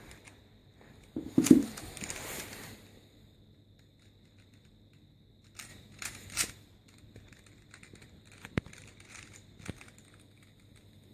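Plastic Rubik's cube being turned by hand: scattered short clicks and rattles of its layers, with a louder rustling burst about one and a half seconds in.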